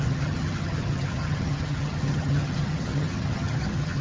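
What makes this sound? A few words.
thunderstorm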